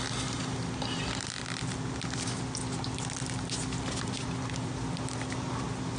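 Handling noise of a small plastic doll hat being pushed and worked onto a doll's head and hair: scattered small clicks and scratchy rustles, the most noticeable rustle about a second in, over a steady low hum.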